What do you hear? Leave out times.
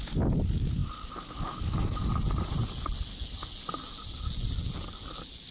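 Rattlesnakes rattling.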